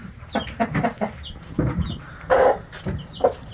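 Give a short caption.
Hen clucking softly while her small chicks peep in short, high, repeated calls, among many light taps and knocks.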